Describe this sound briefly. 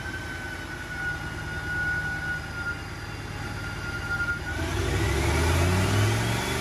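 1996 Chevrolet K2500's 6.5-litre turbo-diesel V8 running hard on a chassis dyno through a 4-inch straight-pipe exhaust, in stock tune.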